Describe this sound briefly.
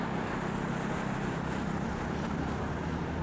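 City road traffic heard from a bicycle: a steady wash of passing cars and tyre noise.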